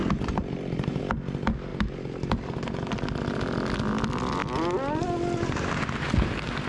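Chainsaw idling while a felled tree cracks and snaps as it goes over, then lands with one heavy thud at the very end. A rising shout is heard about four and a half seconds in.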